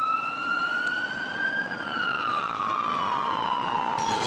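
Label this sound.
siren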